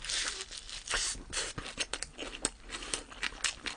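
Close-miked chewing of a toasted street-toast sandwich filled with shredded cabbage: a run of irregular crisp crunches and small clicks.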